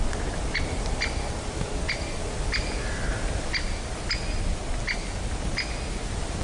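Great spotted woodpecker giving its sharp single 'kik' call over and over, about ten calls at irregular intervals of around half a second to a second, stopping shortly before the end, over a steady low rumble.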